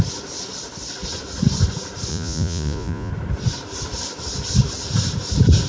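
A cloth wiping chalk off a chalkboard in rapid back-and-forth strokes, with a short pause about three seconds in. A few dull knocks, the loudest near the end.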